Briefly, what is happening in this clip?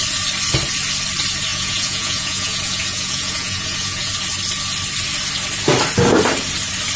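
Pieces of lamb sizzling steadily as they fry in hot oil in a frying pan.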